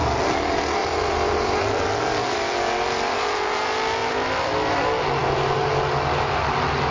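Super Sedan drag cars leaving the start line and accelerating down the strip at full throttle, the engine note climbing steadily for several seconds and then dropping back about five seconds in.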